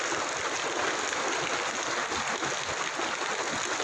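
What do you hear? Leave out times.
Heavy rain pouring onto a lake's surface and the paved shore, a steady, even hiss.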